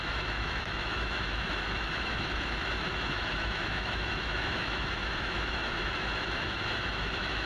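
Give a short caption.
Steady road, wind and engine noise inside a truck cruising at highway speed.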